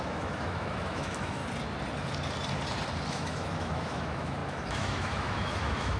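City street ambience: a steady hum of road traffic, growing louder near the end.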